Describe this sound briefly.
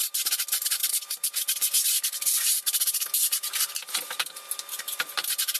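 Fast-forwarded sounds of floor tiling: a rapid, uneven stream of scraping and rubbing with scattered clicks and knocks as tiles and plastic levelling clips are handled.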